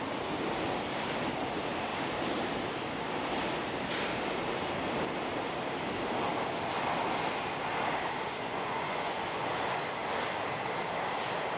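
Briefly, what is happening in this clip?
A long container freight train passing at speed: a loud, steady rumble of wagons and wheels, with a stream of clacks as the wheels run over rail joints.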